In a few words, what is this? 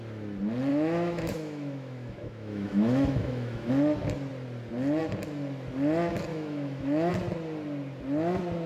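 car exhaust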